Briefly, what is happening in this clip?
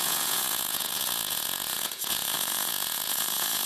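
Electric arc welding: two short crackling bursts, a few stuttering starts.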